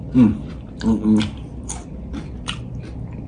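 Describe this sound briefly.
A person chewing and biting into a homemade cheeseburger and fries, with many small mouth clicks and crunches.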